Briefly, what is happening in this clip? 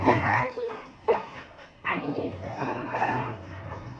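German Shepherd puppies play-fighting, with irregular short barks, yips and whines and scuffling on a tile floor.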